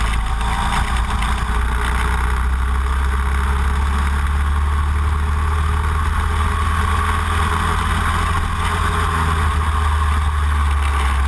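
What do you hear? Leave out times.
Racing kart engine running hard at speed on track, heard from a camera mounted on the kart behind the driver.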